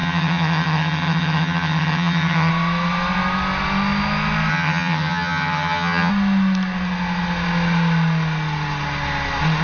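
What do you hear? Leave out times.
BMW S1000RR inline-four sport bike engine under way at track speed.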